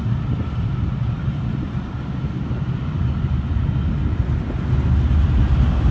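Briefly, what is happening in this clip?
Railway passenger coaches rolling past close by, their wheels rumbling steadily on the track.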